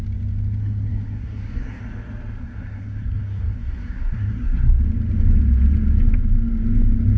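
Audi RS4 exhaust with the precats and resonator deleted, a low rumble as the car drives, growing louder about five seconds in.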